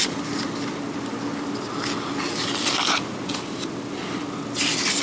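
Polymer naira banknotes being handled on a table: a few short rustles as the notes are picked up, laid down and turned over, the loudest a little after two and a half seconds in, over a faint steady hum.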